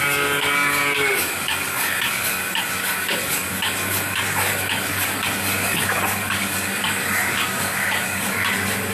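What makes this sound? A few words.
milking machine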